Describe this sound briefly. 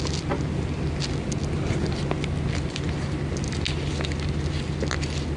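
Close handling noises.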